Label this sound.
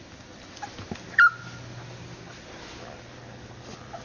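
puppy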